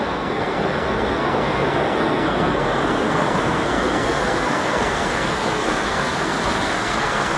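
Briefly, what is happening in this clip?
Water pouring over a river weir and its fish ladder: a loud, steady rushing.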